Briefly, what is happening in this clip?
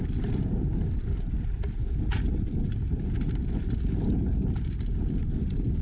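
Mountain bike descending a dirt singletrack: a steady low rumble of tyres rolling over the trail and air rushing past the camera, with frequent rattling clicks from the bike as it runs over bumps.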